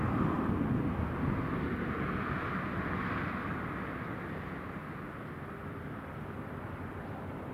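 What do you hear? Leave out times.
1965 Cessna 182H Skylane's six-cylinder Continental O-470 engine and propeller droning as it climbs out after takeoff.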